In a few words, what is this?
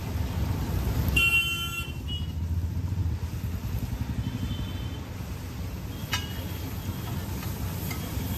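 traffic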